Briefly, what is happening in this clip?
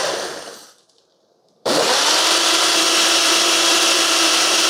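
Mr. Coffee frappe maker's built-in blender (model BVMC-FCM-2T) running its automatic blend cycle on coffee brewed over ice, with milk and chocolate sauce, for a mocha frappe.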